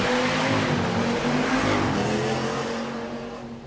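Modified car accelerating hard past, its engine note climbing, then fading over the last second as it pulls away.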